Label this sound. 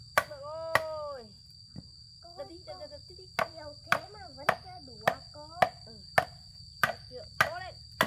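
tool blows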